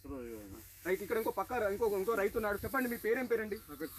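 A man speaking loudly and continuously, with a faint steady high hiss underneath.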